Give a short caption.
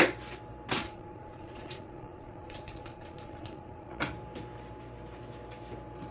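Kitchen handling noise as a portion of sausage is taken from its wrapped roll and put into a small frying pan: a few scattered knocks and clicks.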